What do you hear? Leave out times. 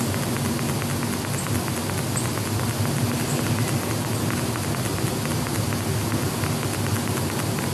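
Light, irregular tapping of a fingertip on a phone's touchscreen, many small clicks in a row, picked up by the phone's own microphone over a steady low hum.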